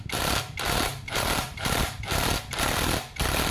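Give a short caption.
Power drill turning a thread tap into a bolt hole in a steel bracket, to cut new threads.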